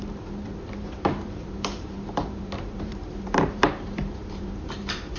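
Scattered small taps and clicks of tape being peeled from its backing and pressed onto a fingerboard deck against a wooden table, the loudest two close together about three and a half seconds in. A faint steady hum sits underneath.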